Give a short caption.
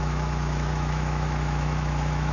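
Small gasoline engine of a rear-tine garden tiller running steadily under load as its tines churn sand into the soil, growing louder as the tiller comes closer.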